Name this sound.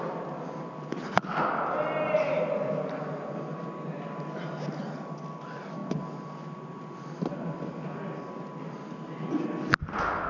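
cricket ball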